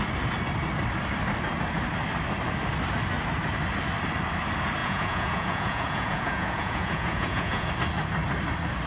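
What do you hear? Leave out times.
Steady rolling noise of a long Florida East Coast Railway freight train's steel wheels on the rails as hoppers, autorack cars and a tank car pass close by, with occasional clicks.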